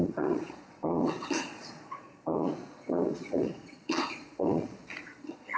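An animal calling over and over in short, sharp bursts, about two a second.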